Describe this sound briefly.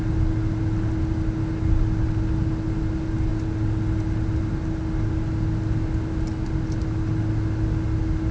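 Steady cabin noise inside a Boeing 777-200 airliner: a constant hum and drone from the engines and air systems over a low rumble.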